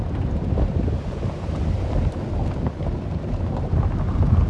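Steady low rumble of a vehicle driving on a rough gravel road, heard from inside, mixed with wind noise on the microphone.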